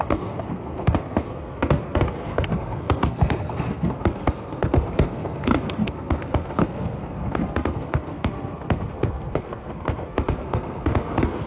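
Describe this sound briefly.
Aerial fireworks bursting in quick succession: a dense, continuous run of bangs and crackles from the display.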